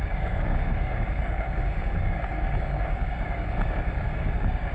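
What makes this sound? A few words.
ATV engine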